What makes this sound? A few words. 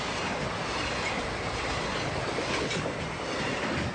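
freight train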